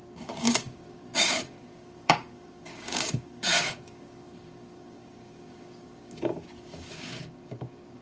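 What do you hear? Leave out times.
Chef's knife chopping carrots and celery into big chunks on a plastic cutting board.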